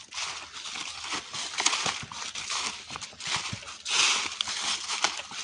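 Footsteps walking through a thick layer of dry fallen leaves: an uneven rustling crunch with each step, briefly louder a little after three and a half seconds in.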